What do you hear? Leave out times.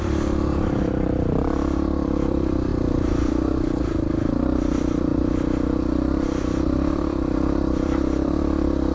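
Motorcycle engine running under load, its pitch wavering with the throttle.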